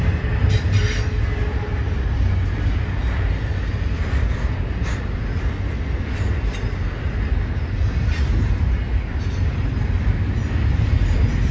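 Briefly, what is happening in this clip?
Double-stack intermodal freight cars rolling past on the rail: a steady low rumble of steel wheels on track, with brief high wheel squeals a few times.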